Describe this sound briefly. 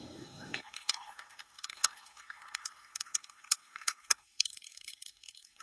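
A metal potato masher mashing firm, underripe avocado in a glass bowl: a busy, irregular run of sharp clicks and taps as the masher's perforated plate knocks against the glass.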